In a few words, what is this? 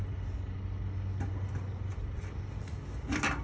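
metal fence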